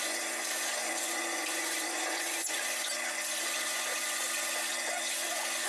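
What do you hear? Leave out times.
Water running from a bathtub tap, a steady rush.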